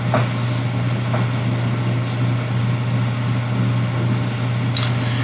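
Steady background hiss with a low hum, the recording's noise floor, with a few faint clicks about half a second in, about one and a half seconds in, and near the end.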